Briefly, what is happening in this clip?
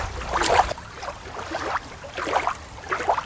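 Water lapping and splashing in irregular bursts, with no steady tone.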